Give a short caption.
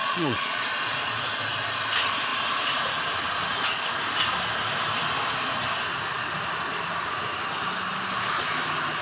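Steady roar of a street-stall gas wok burner, mixed with street traffic, with a few light clicks of metal utensils.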